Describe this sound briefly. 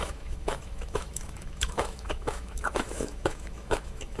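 Close-miked chewing of a mouthful of kimchi and stew.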